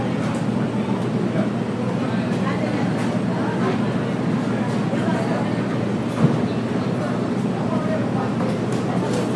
Muhlenberg College Generals Quarters, West Chew Street, Allentown, PA, USA - GQ Grill counter
recording taken at the counter by the grill in the Generals Quarters